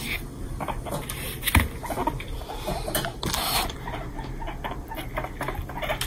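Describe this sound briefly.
Guinea pig teeth chattering.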